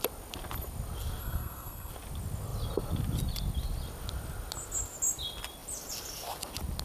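Footsteps on a woodland path, with irregular sharp snaps and crunches of twigs and leaf litter underfoot, over a low rumble of wind buffeting the handheld camera's microphone.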